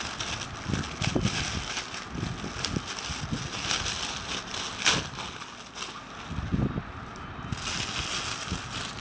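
Cellophane gift wrap crinkling and rustling as it is pulled off a ceramic pot, with a few dull bumps from handling close to the microphone.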